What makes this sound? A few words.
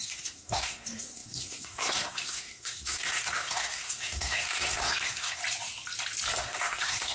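water splashing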